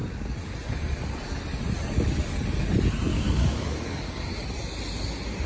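A car pulling away, its engine a low rumble along with street traffic, with wind on the microphone.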